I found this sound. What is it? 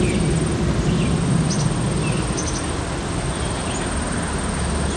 Andes NY Hike
Taken using Voice Record Pro on an iPhone 11 Pro. During a hike in rural New York State on a warm summer morning. Not completely out of the way, so occasional vehicles may be heard.
ambiance, ambience, ambient, birds, countryside, field-recording, nature, rural, summer